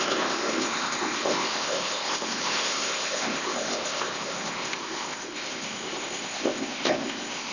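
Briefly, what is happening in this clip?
Whole chicken and a thick soy-sauce glaze sizzling and bubbling in a Happycall double-sided non-stick pan as the sauce cooks down, with spatulas scraping and knocking against the pan now and then.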